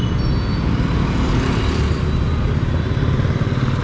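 Street traffic noise: a steady rumble of vehicles, with an engine running close by.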